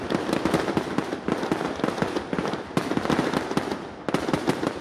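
Fireworks going off in a dense, near-continuous run of sharp bangs and crackles, many per second.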